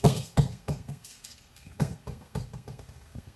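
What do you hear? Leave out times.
A Maltese puppy playing alone on a hardwood floor: irregular light taps and knocks as its claws click on the boards and its small toy knocks against the floor.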